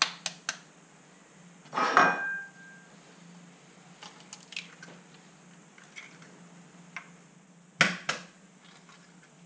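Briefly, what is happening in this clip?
Eggs cracked one after another on the edge of a ceramic plate and dropped in.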